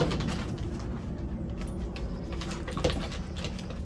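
Two dogs play-fighting: low play growls, with claws clicking and paws scuffling on wooden deck boards.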